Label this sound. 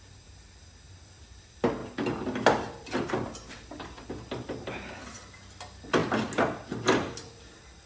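flywheel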